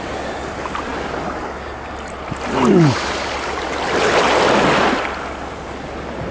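Small waves breaking and washing over a pebble beach, swelling about two seconds in and again about four seconds in. A brief falling sound comes about two and a half seconds in, the loudest moment.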